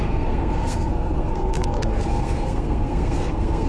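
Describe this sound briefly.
Steady low rumble of a car's engine and road noise heard from inside the cabin, with a few faint clicks.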